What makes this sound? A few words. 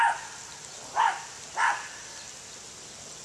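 dog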